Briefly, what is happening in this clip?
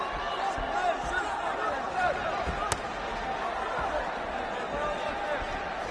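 Crowd murmur and scattered voices in a large hall.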